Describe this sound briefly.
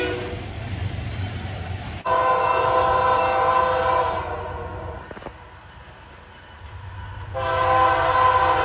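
Diesel locomotive horn blowing a series of long and short blasts for a grade crossing, over the low drone of the locomotives' engines. Between blasts a crossing bell rings.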